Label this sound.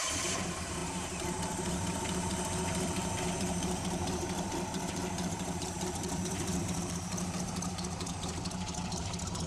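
car engine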